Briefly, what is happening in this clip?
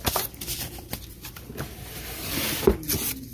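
Trading card boxes and their packaging being handled.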